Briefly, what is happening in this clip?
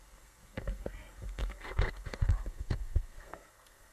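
Rafters' voices calling out without words.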